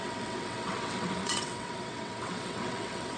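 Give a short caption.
Kitchen clatter at a stove: light clinks of utensils against cookware over a steady hiss.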